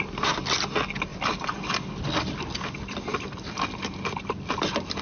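Close-up chewing of a tortilla chip loaded with burrito-bowl toppings: a run of irregular small crunches and wet mouth clicks.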